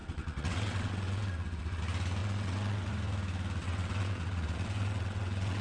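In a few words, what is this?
ATV engine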